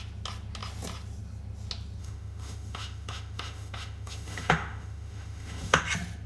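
Spoons scraping and clinking against a stainless steel mixing bowl as a thick icing mixture is stirred, in irregular scrapes and taps with two louder knocks near the end. A steady low hum underneath.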